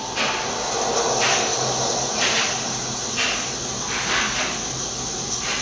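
Insects chirring in a faint, steady chorus that swells in even pulses about once a second.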